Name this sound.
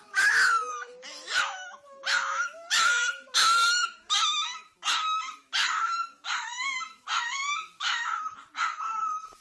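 dog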